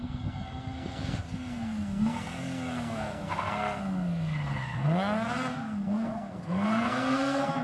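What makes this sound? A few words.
rally car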